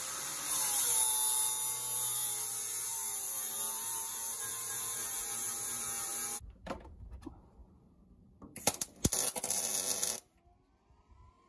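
MIG welding steel overhead with a Millermatic 211: a steady hiss with a buzzing hum for about six and a half seconds. After a few clicks, a second, shorter weld of under two seconds follows near the end.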